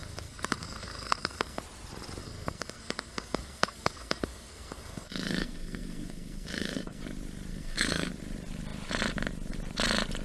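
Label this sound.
cat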